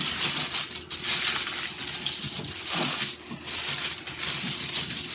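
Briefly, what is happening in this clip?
Hands kneading bread dough on a sheet of aluminum foil: irregular crinkling and rustling of the foil, with a faint steady hum underneath.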